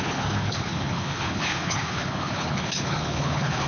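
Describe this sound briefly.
Sharp metallic clinks from a pair of forged rebar blacksmith tongs being handled at a steel anvil, their jaws snapping shut and knocking on metal, about six clinks spread irregularly over the stretch. A steady low hum runs underneath.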